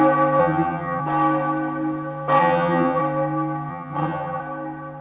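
A church bell tolling, struck about every second and a half, each stroke ringing on with a low hum under the next.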